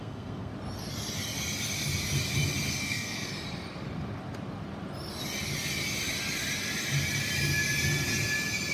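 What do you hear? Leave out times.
E6-series Komachi Shinkansen pulling slowly into the platform and braking to a stop.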